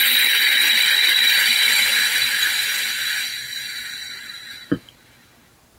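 A woman's long, slow exhale through pursed lips: a breathy whoosh with a faint whistling tone in it that starts loud and fades away over about four seconds, emptying the belly in a diaphragmatic breathing exercise. A short click follows near the end.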